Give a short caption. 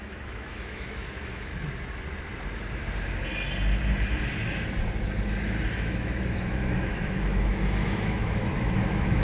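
Car in motion heard from inside the cabin.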